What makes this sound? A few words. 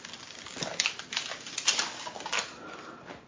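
plastic wrapper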